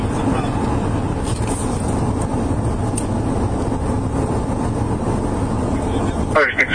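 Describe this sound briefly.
Steady road and engine noise inside a moving Ford patrol car's cabin.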